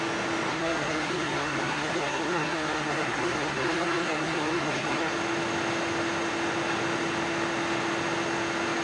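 Nidec Gentle Typhoon 120 mm PC fans on a CPU tower cooler running at full speed, about 2150 RPM: a steady rush of air with a steady hum tone over it. The sound fades out just before the end.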